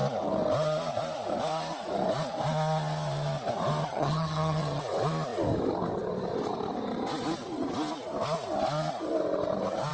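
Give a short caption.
Perla Barb 62cc V4 two-stroke chainsaw revving up and falling back to idle again and again while cutting small branches. The new saw is being run in with light cuts and varied revs.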